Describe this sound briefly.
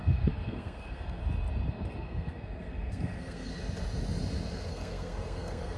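Freight train cars rolling past, a steady rumble with scattered clicks of wheels over rail joints.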